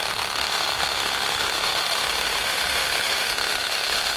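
Milwaukee cordless Hackzall reciprocating saw running steadily as its blade saws through an alder limb about two inches thick. The cutting is slow: the limb is too big for the saw and the blade seems to get bound up.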